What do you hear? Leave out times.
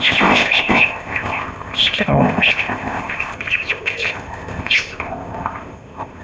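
Packaging being handled and opened.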